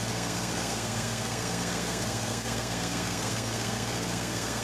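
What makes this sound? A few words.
machine drone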